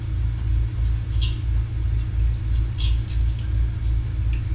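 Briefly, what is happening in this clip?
A constant low hum that wavers in level, with a few faint, sharp clicks of a knife and fork against a plate as steak is cut.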